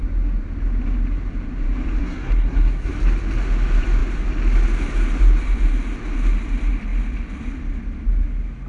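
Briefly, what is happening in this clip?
A 4x4 driving across soft desert sand: a continuous low rumble of engine and tyres.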